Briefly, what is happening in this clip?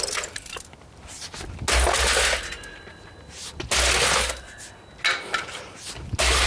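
Sledgehammer blows smashing an Alienware R10 desktop PC on concrete: crashing steel chassis and plastic panels with metal clatter and rattling debris. Two lighter clattering crashes come first.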